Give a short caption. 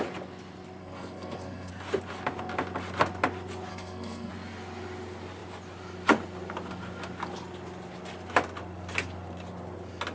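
Plastic knocking, clicking and scraping as a replacement electric cooling fan assembly and its shroud are worked down into place in front of the radiator, with scattered sharp knocks.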